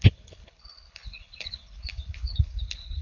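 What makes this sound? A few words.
wind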